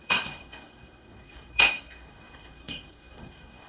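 Cutlery and plates clinking as people eat at a dinner table: about four short, sharp clinks, the loudest about one and a half seconds in.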